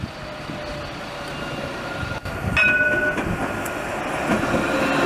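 Modern low-floor electric tram approaching and passing close by, its wheels rolling on the rails, growing louder as it draws level about two and a half seconds in. A brief ringing tone sounds as it gets loud.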